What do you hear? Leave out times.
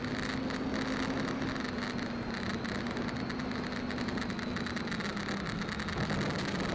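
Quadcopter's electric motors and propellers humming up close, the pitch stepping up and down as the throttle changes, with a rush of air noise.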